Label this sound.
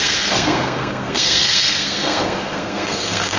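plastic film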